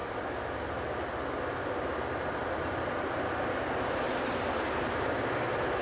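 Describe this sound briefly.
Maryland Midland EMD GP38-3 diesel locomotives approaching with a freight train, their engine rumble and rail noise growing steadily louder.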